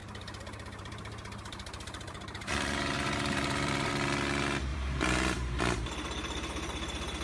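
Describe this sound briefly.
Tractor engine running with a steady low chug.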